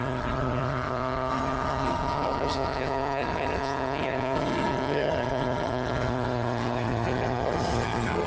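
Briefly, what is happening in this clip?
VVRC 20cc gasoline twin engine of a radio-control model airplane running steadily in flight.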